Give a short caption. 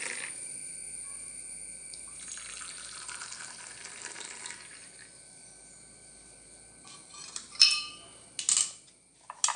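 Hot milky kashaya poured from a steel pan into two ceramic mugs in turn.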